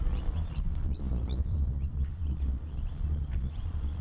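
Wind buffeting the microphone in a loud, steady rumble, with birds chirping in the background.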